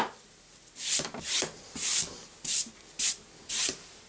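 A wide flat brush swept in quick strokes across paper, a scrubbing swish about seven times, roughly one every half second.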